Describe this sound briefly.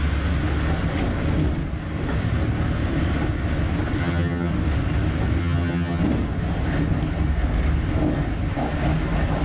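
Steady running noise inside an Intercity passenger coach travelling at speed.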